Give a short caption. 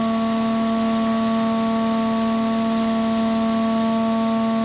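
Hammer crusher for PS ball running steadily: a loud, constant hum with a whine of overtones above it and a rushing hiss, unchanging in level.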